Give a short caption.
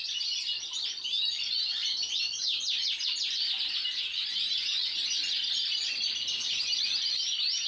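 Many caged canaries chirping and singing at once: a continuous chorus of rapid, high twittering and warbling, with no single bird standing out.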